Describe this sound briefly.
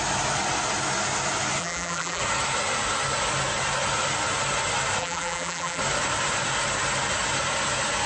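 Handheld hair dryer running steadily close by as it dries a small dog's wet coat: a continuous rush of air over a low motor hum.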